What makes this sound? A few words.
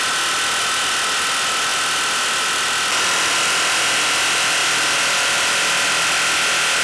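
air hammer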